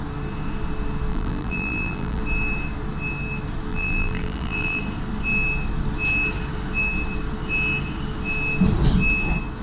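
Door warning beeper of an S-Bahn X-Wagen coach sounding a run of short, evenly spaced high beeps, about one and a half a second, the signal that the doors are closing. It plays over the train's steady low hum, and there is a thump near the end.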